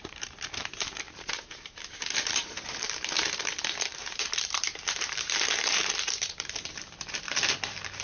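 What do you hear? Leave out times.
Clear plastic bag crinkling as it is handled and opened close to the microphone: a dense run of small crackles.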